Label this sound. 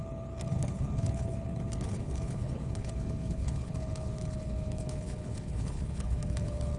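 airliner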